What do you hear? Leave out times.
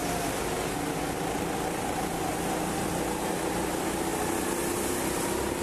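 Indoor rental go-kart engine running flat out, heard from on board, its pitch wavering up and down as the kart accelerates and slows through the corners, over a steady rush of noise.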